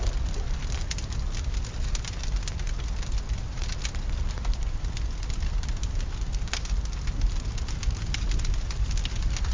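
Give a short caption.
Large bonfire of piled branches burning: a steady low rumble with frequent sharp, irregular crackles and pops.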